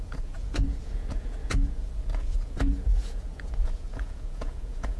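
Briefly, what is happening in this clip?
Cardboard trading cards being flipped through and dealt by hand onto piles.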